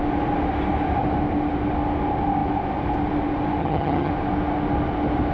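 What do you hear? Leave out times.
Ueno-Tokyo Line commuter train running, heard from inside the passenger car: a steady rumble of the moving train with a constant low hum and a higher hum.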